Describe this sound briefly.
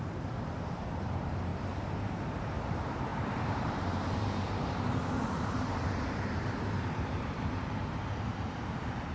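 Steady road traffic noise, swelling several times as vehicles pass.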